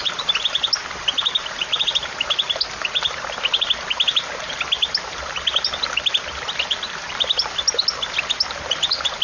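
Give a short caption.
European goldfinch singing: long runs of fast, high twittering and chirping notes, coming in bursts with short gaps.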